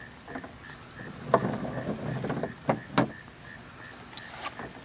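Crickets chirping steadily, about three chirps a second, under a few sharp clicks and short rustles from string being handled against a car's trunk lid.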